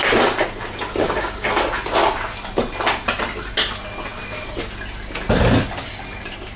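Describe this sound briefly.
Light clinks and knocks of crockery and utensils being handled at a kitchen counter.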